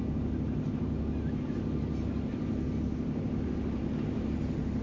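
A large passenger ferry's engines and machinery drone steadily at the quay as it prepares to depart, a constant low hum with a steady mid-low tone. The sound is sped up to double speed.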